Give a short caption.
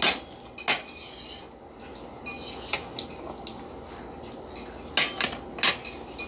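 Metal forks and spoons clinking and scraping against ceramic dinner plates while eating.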